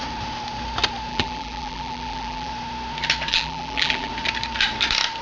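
Thin copper sheet being handled and pressed over a metal part to mark out a gasket: scattered sharp clicks and crinkles, two early on their own, then a quick cluster in the second half, over a faint steady whine.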